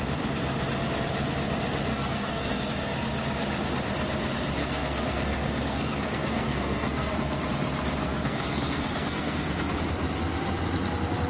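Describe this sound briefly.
Freight cars (covered hoppers and flatcars) rolling past close by: a steady heavy rumble with rhythmic clickety-clack of wheels over rail joints.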